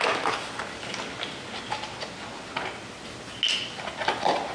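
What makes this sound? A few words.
kitchen utensils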